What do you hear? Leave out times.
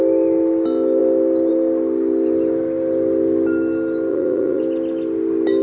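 Large handmade tubular bells ringing, their long overlapping tones pulsing against one another.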